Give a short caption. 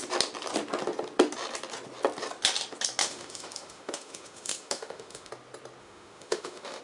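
Hands handling and opening a taped cardboard box: irregular taps, knocks and rustling scrapes of cardboard, with a cutting tool working at the tape seal.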